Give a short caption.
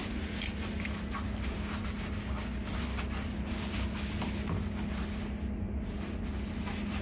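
Hard plastic washer tub parts being handled, knocking and clattering now and then over a steady low hum.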